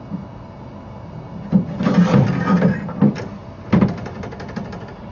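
Metal clunking and scraping as a lawn tractor's Kawasaki engine is worked free and lifted out of the steel frame: a burst of scraping and clatter about one and a half seconds in, then a few sharp knocks and a run of small rattling clicks, with another clunk at the very end.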